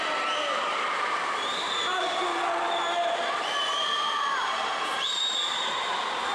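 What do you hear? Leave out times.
Spectators at a swimming race cheering and shouting.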